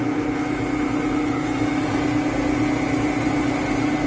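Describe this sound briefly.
West Bend stand mixer's motor running at a steady hum, its beater whisking eggs, milk and oil in a stainless steel bowl.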